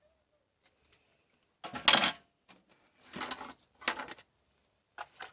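Metal hand tools clattering as they are put down on a hard surface. The loudest clatter comes about one and a half seconds in, then a few quieter clinks and knocks follow.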